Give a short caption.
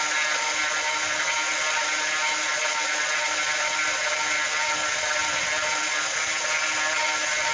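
Angle grinder running at speed with a dry drilling bit grinding into hard ceramic tile, a steady high motor whine over a gritty hiss.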